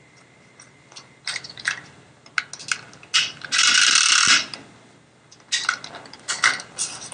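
Handheld adhesive tape runner drawn along a strip of paper: one rasping zip of about a second, ending in a light tap. Small clicks and taps of paper being handled come before and after it.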